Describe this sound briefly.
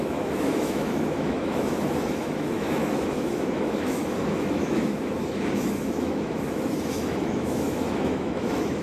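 An 81-717.5P metro train running through a tunnel, heard from inside the car: a loud steady roar of wheels and running gear, with clicks from the rail joints.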